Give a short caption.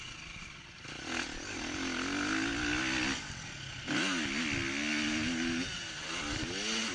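Motocross bike engine heard close up from on the bike as it is ridden hard around a dirt track: the revs repeatedly climb and fall through the gears, with several brief throttle-off lulls between bursts.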